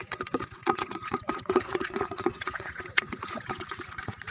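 Muddy water splashing in a plastic bucket as a small fish is dropped in, with a sharp knock at the start, then rapid, irregular splashes as it flaps in the shallow water.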